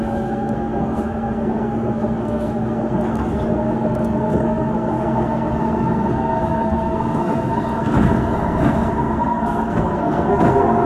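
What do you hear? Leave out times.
Singapore MRT train heard from inside the car.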